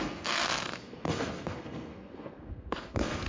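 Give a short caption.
Fireworks display.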